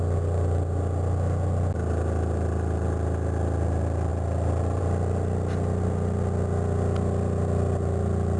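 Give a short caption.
Fahr KT 10 D single-axle tractor's engine.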